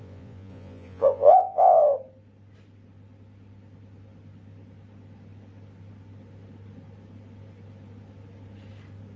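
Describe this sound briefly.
Spotted dove (tekukur) cooing in the 'kuk satu' style.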